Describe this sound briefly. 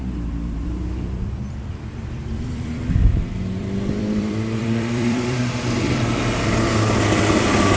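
1984 VW Scirocco 8-valve four-cylinder on a full aftermarket exhaust (headers, cat-back, Magnaflow open muffler) accelerating and driving by.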